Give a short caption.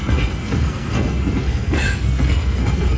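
Freight train's gondola wagons rolling past, wheels clattering over the rail joints with a steady rumble and a couple of sharp clanks.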